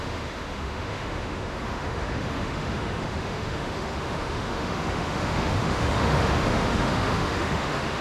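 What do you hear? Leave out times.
Sea waves breaking and washing up a beach.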